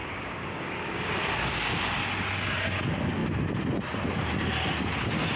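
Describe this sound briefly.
Road traffic on a busy multi-lane avenue.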